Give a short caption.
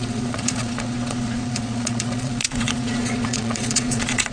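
Scattered small clicks and taps of a jeweler's screwdriver and tiny screws against a laptop's plastic bottom cover as the screws are worked out, over a steady low electrical hum.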